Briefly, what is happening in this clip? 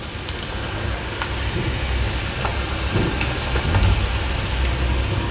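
Chopped bitter gourd deep-frying in hot coconut oil: a steady sizzle with a few faint crackles as the pieces go into the pan.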